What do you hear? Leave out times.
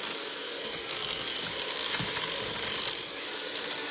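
Cuisinart electric hand mixer running steadily, its beaters whipping mashed potatoes in a stainless steel pot, with a few knocks of the beaters against the pot.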